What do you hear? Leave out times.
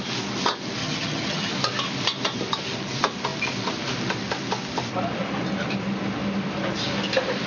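Food sizzling in a wok, with a metal ladle scraping and clinking against the pan over and over, over a steady low hum.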